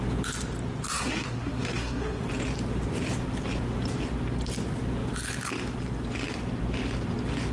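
A person chewing crunchy food with the mouth closed: irregular crunches and crackles, loudest about a second in and again about five seconds in, over a steady low hum.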